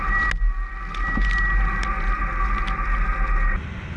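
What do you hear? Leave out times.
Windsurf hydrofoil singing: two steady high whistling tones over heavy wind buffeting on the camera microphone and rushing water.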